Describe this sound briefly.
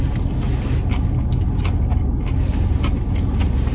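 Chewing and handling of a fried chicken sandwich and a napkin, small clicks and rustles over a steady low rumble in a car's cabin.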